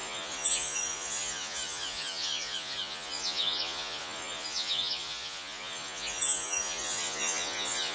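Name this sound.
wind chime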